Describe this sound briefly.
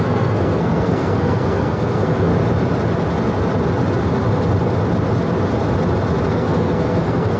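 Steady road noise and engine hum of a car being driven, heard from inside the cabin.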